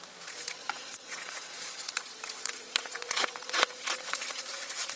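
Plastic bubble wrap crinkling and crackling as it is pulled off a cardboard box, a dense run of quick, irregular clicks.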